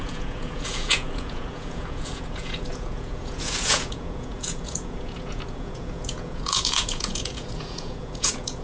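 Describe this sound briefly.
Boiled lobster shell being cracked apart by hand and crunched and sucked on while eating: irregular small crackles and snaps.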